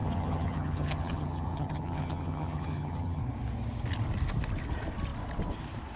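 Wind buffeting the microphone, a steady low rumble, with a few faint clicks and taps over it.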